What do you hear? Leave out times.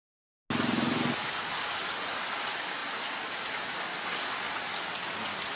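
Heavy typhoon rain with wind, a steady rushing noise.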